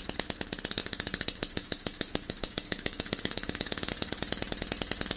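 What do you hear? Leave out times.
Webster miniature petrol engine with magneto ignition running steadily, firing in rapid, even, sharp beats.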